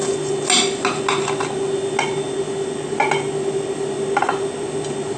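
Scattered light clicks and taps of kitchen utensils against dishware as a freshly baked yogurt cake is handled, the sharpest just under a second in, over a steady hum.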